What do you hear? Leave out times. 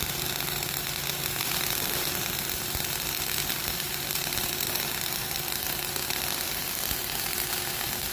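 Flux-cored arc welding on carbon steel plate: the arc crackles and hisses steadily as the bead is laid.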